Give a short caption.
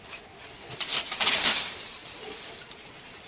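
Dry leaves, twigs and grass rustling under a cat's paws and body as it moves about and noses through the litter.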